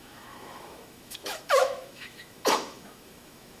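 A man blowing hard into the mouth of a glass milk bottle: a faint rush of breath, then two short, forceful puffs about a second apart, the first with a falling pitch. He is forcing air past a hard-boiled egg lodged in the bottle, raising the pressure inside to push the egg back out.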